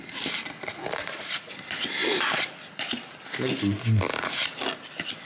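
Gloved fingers sliding and flicking 1992 Donruss baseball cards through a stack: a run of short papery clicks and rustles. A brief low murmur of voice comes a little past the middle.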